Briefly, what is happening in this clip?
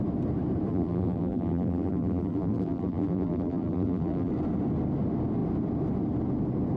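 Steady roar of a jet airliner's engines and rushing air heard inside the passenger cabin during the climb after takeoff, deep and even, with no change in pitch or level.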